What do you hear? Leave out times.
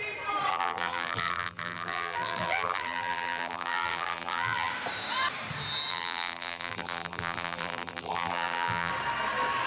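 Indoor volleyball play: the ball being struck and bouncing on the court, with several sharp hits among players and spectators shouting and talking, echoing in a large gym.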